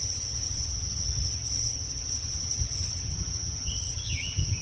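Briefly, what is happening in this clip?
Woodland ambience: a steady, high insect drone throughout.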